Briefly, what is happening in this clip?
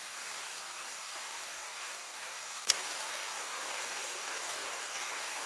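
A stream running steadily, with a few sharp clicks standing out over it now and then.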